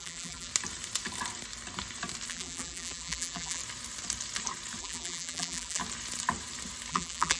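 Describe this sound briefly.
Chopped onions sizzling in oil in a small nonstick frying pan while they are browned, with a spatula scraping and stirring them.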